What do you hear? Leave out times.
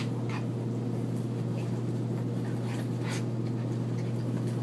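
Small dogs play-wrestling on carpet: scattered light scuffling clicks.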